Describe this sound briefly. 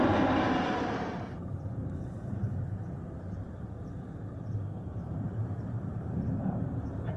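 FedEx three-engine wide-body jet passing low overhead.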